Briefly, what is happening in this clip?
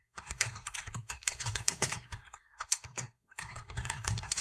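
Typing on a computer keyboard.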